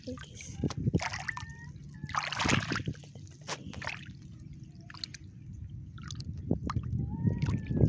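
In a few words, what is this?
water splashing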